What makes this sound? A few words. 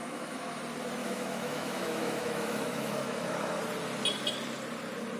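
engine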